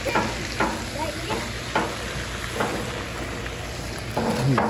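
Wood fire crackling in a fire pit, with irregular sharp pops over a steady hiss.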